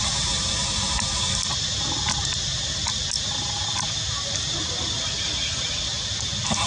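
Steady high insect drone over a low rumble, with a few faint scattered clicks.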